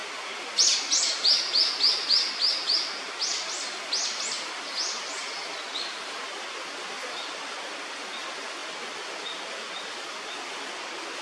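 A bird calling: a run of about a dozen sharp, high notes, quick at first, then slowing and fading out. A stream rushes steadily underneath.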